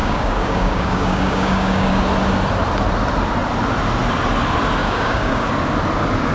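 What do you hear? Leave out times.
Continuous wind on the microphone and road rumble from a moving bicycle in city traffic, with cars passing.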